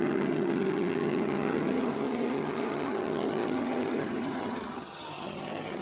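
Pure stock dirt-track race cars racing around the oval, several engines heard at once in a steady, loud drone. Two cars run along the front stretch by the grandstand about three and a half seconds in, and the sound eases slightly just after.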